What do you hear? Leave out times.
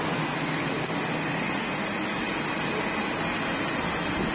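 Steady noise of a moving road vehicle: a low engine and tyre rumble under an even hiss.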